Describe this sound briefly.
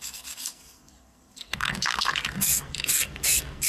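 Waterproof abrasive paper rubbed by hand over a metal model car body shell, sanding through grey primer.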